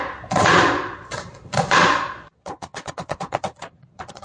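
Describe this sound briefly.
Kitchen knife slicing a small red onion on a cutting board: about five slow, firm cuts through the bulb.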